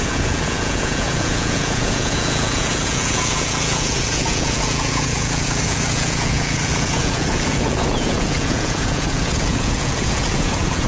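A moving vehicle's engine running steadily under constant road and wind noise; the low engine hum is strongest in the middle.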